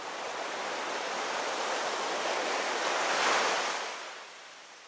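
A rushing noise like wind and waves that swells to a peak about three and a half seconds in, then fades away.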